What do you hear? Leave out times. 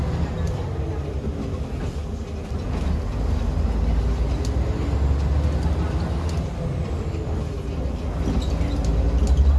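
Interior sound of a Jelcz 120M/3 city bus, heard from near the front of the cabin: the engine runs with a steady low hum.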